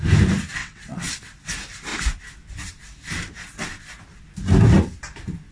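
Hands rolling and shaping bread dough on a floured wooden board: a run of short rubbing strokes, with louder bumps at the start and about four and a half seconds in.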